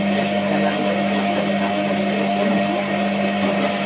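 Hotpoint Aquarius WMF720 front-loading washing machine in its wash phase: the drum motor gives a steady hum while the wet, sudsy load turns in the drum.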